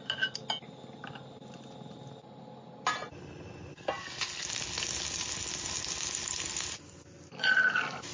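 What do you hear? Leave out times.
Food frying in a nonstick sauté pan: loud sizzling that swells and fades in stretches, with a utensil stirring and several sharp knocks against the pan.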